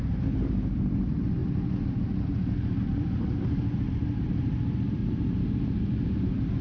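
Several sport motorcycle engines running at idle and low speed as the group pulls away slowly, a loud, steady low drone.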